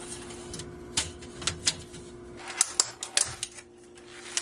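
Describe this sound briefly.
Hard plastic clicking and knocking as a clip-on egg drawer is slid onto a refrigerator's glass shelf and handled, in many short irregular taps. A steady hum runs underneath.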